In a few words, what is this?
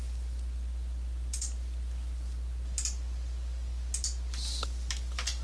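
mouse and keyboard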